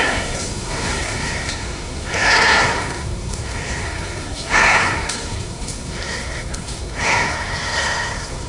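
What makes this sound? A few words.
sobbing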